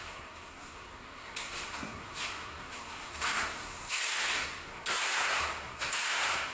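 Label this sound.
trowel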